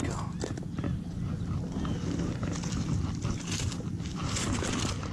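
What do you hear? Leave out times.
Stones and pebbles knocking and clattering as rocks on a rocky shore are turned over by hand. Short sharp clicks come scattered and irregular over a steady low background noise.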